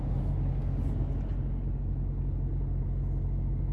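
A truck's diesel engine running steadily, heard from inside the cab as a constant low hum.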